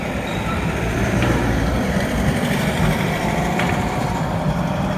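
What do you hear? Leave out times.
Street traffic at a tram junction.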